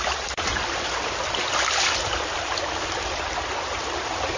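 Shallow stream running over cobbles and pebbles, a steady rush of water, with a short louder swish about two seconds in.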